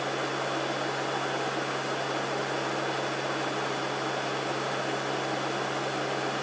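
Cockpit noise of a Lockheed L-188 Electra in flight: the steady drone of its four Allison turboprop engines and propellers, with a low, even hum under a constant rush of noise.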